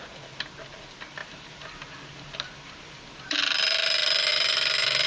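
Vintage Bulova weather-station alarm clock: a few faint clicks, then about three seconds in its alarm goes off suddenly with a loud, continuous rapid ringing that keeps going.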